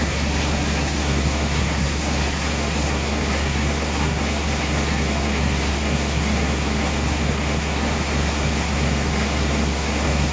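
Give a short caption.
Large sawmill band saw running steadily, a constant loud machine drone with a deep low hum.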